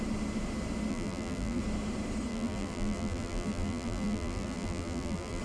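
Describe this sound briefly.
Interior noise of a BKM 321 trolleybus: a steady low rumble with a constant hum and a thin, steady high whistle from the electrical equipment.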